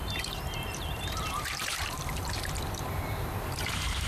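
A wooden boat paddle dipping into still water: soft splashes, with water trickling and dripping off the blade, one stroke about every two seconds.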